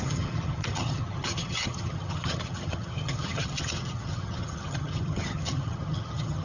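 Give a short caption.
Steel spade digging into garden soil.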